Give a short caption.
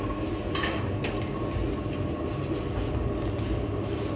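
Steady low background hum with a faint high tone running through it, and a few faint light clicks.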